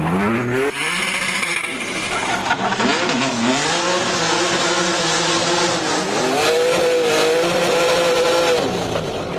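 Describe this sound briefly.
Race car's engine revving up and down again and again as it drifts sideways up a mountain road, with tyres squealing. The sound changes abruptly a little past the two-thirds mark as the footage cuts.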